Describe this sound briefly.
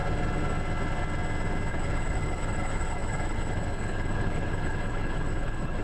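Steady cabin noise inside an Aérospatiale Gazelle helicopter in flight: a loud low rumble from the rotor and transmission, with the turboshaft engine's steady whine running as several high tones.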